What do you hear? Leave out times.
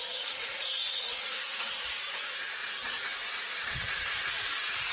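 Handheld electric angle grinder with its abrasive disc cutting into thin-walled steel square tubing.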